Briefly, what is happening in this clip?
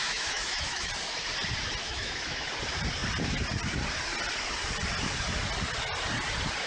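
Steady rushing of Shiraito Falls: many thin streams of water pouring down a wide cliff face into the rocky river below.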